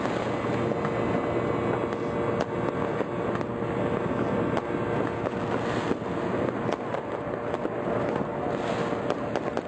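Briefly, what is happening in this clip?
Fireworks going off without pause: a dense, continuous crackle and popping of many firecrackers, with aerial shells bursting overhead.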